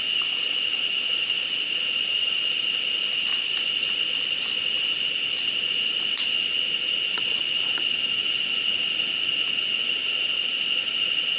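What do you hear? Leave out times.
Insect chorus: a continuous high-pitched drone with faint repeated chirps above it. A few sharp clicks sound over it.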